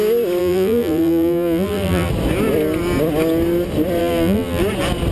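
Kawasaki KX85's two-stroke single-cylinder engine revving hard under race load, its pitch climbing and then dropping back again and again as the rider works the throttle and shifts gears.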